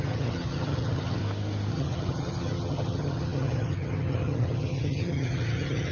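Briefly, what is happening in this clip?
Soybean threshing machine (punni machine) running steadily, a constant low drone with no change in speed.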